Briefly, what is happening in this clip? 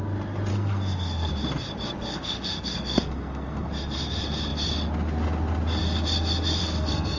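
Car heard from inside the cabin: engine idling low and steady.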